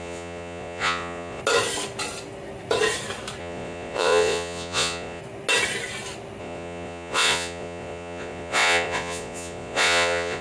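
Metal spatula scraping and knocking against a stainless steel wok while stirring and scooping chopped herbs: about nine sharp strokes with a brief metallic ring, a second or so apart, over a faint steady hum.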